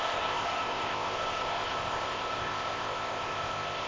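Helicopter cabin noise in flight: loud, steady engine and rotor noise with a constant high whine.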